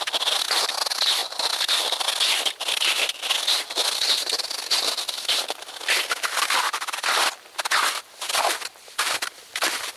neoscenes: ice walk, Suomenlinna
a warming early spring sunshine, finally looking a bit red-shifted (still much of the winter blue-shift left, however), night air still very cold, far below zero -- footsteps leave this sonic trace.
Helsinki, Finland, 16 April, 14:44